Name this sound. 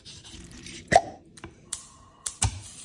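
frying pan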